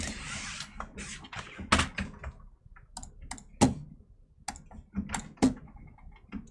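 Scattered clicks of a computer keyboard and mouse, irregular and spaced out, with a few sharper knocks among them and a short rustle near the start.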